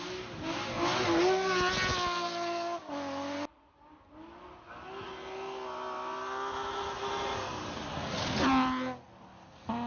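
Rally cars at high revs on a gravel stage. Three passes are edited together, with the engine note climbing as each car nears. The sound peaks as cars pass close by about one and a half and eight and a half seconds in.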